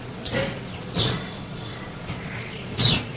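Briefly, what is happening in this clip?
Sunbird twittering: three runs of rapid, short down-slurred chirps, with a few single sharp call notes between them, over a faint low hum.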